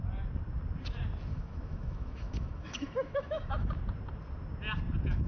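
Tennis ball struck by rackets in a rally, each hit a sharp pop, the loudest about three seconds in, over a steady low rumble. Short pitched calls come in just after the loudest hit and again near the end.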